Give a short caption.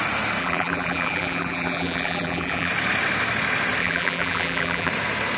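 Massey Ferguson 241 tractor's three-cylinder diesel engine running steadily under load, pulling a rotavator through wet mud.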